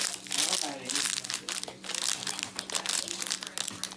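Plastic instant-noodle seasoning sachet crinkling as it is handled and squeezed, with rapid, irregular crackles.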